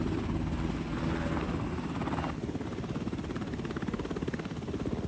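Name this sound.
helicopter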